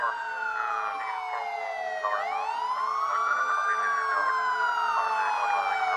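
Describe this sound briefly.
Several emergency-vehicle sirens wailing at once, their pitches sweeping slowly up and down and overlapping.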